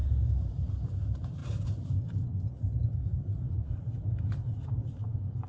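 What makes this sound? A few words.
car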